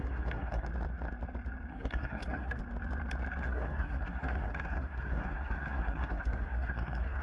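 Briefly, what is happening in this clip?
Mountain bike riding along a dirt-and-gravel trail: a steady low wind rumble on the microphone, with the tyres crunching over the surface and frequent small rattles and clicks from the bike.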